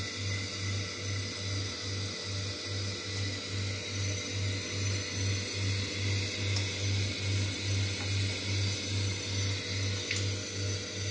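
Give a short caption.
Kitchen tap running a thin stream of water into a sink, heard as a steady hiss.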